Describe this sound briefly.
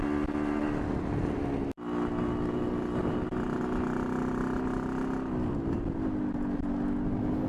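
Yamaha RX-King two-stroke motorcycle engine running at cruising speed. Its pitch dips and climbs back several times as the throttle is eased off and opened again.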